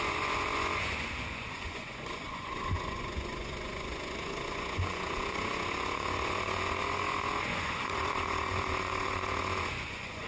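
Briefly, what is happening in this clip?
Honda GX390 single-cylinder four-stroke kart engine at racing speed, rising in pitch along each straight and dropping away as the throttle comes off for the corners, several times over.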